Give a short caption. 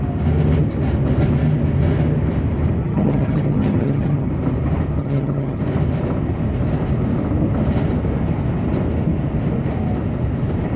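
Semboku Rapid Railway 7020-series electric train running at speed, heard from inside the leading car: a steady rolling rumble of wheels on rail with light clicks from rail joints.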